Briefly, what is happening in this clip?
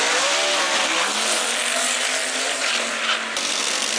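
Fox-body Ford Mustang drag car's V8 engine at high revs during launches and a burnout, in three clips joined by abrupt cuts, its pitch wavering and gliding up and down.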